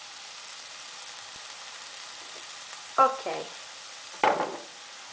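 Sliced red onions sizzling in hot olive oil in a frying pan, a steady hiss, with balsamic vinegar just poured over them.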